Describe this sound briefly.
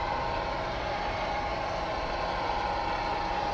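Long train of large-scale model freight cars rolling along track on an elevated metal frame, a steady rolling noise of many wheels on rail.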